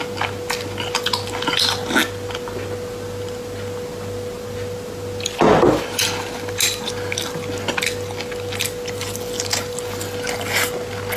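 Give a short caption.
Close-up mouth sounds of someone chewing and biting braised pork belly: many small wet clicks.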